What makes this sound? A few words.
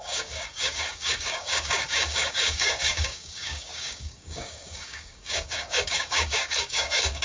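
hand saw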